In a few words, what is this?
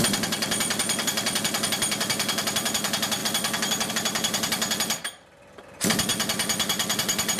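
impact wrench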